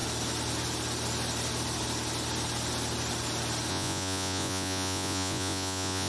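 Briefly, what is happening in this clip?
Zlín Z 42 light aircraft's six-cylinder Avia M 137 piston engine and propeller running steadily at constant power, a continuous loud drone with a strong low hum.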